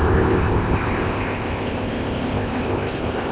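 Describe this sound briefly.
Freight cars rolling past: steel wheels rumbling and clicking over the rail joints in a steady clickety-clack, rising and falling in slow swells as the cars go by.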